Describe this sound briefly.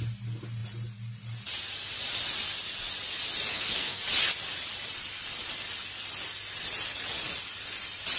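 Airbrush spraying paint.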